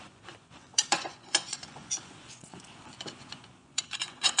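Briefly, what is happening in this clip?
Light metallic clicks and clinks of a metal number plate and its mounting hardware being handled and fitted onto a motorcycle's front end, scattered.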